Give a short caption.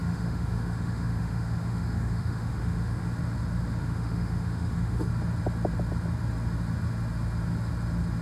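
A steady low mechanical hum that does not change.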